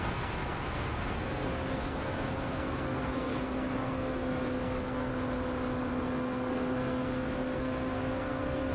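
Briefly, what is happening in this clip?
Formula Vee race car's 1200cc Volkswagen air-cooled flat-four engine running hard at near-steady revs, heard onboard under a constant rush of noise. The engine note drifts only slightly in pitch over long stretches.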